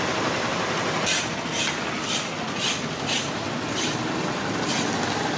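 Bajjis deep-frying in hot oil in a large kadai: a steady sizzle. Between about one and a half and three and a half seconds in there is a run of short strokes, about two a second, as a slotted ladle works in the pan.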